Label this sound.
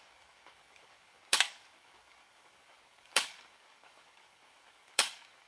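BB pistol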